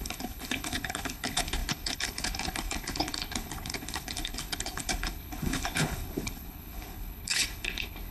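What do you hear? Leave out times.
A drinks bottle handled in the hands at close range. There are scattered taps and crinkles.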